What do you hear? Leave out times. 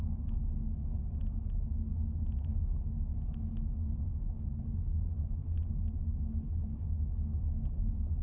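Low, steady rumble of road and drivetrain noise inside the cabin of a moving 2021 Audi A4 Avant.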